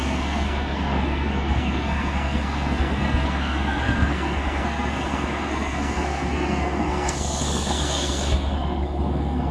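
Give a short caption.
Diesel passenger train standing with its engine idling: a steady low rumble.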